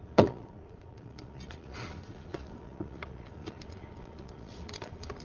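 A long bar strikes hard into the packed soil of a pipe trench about half a second in, a single sharp chopping knock. After it comes a low steady hum with a few faint knocks.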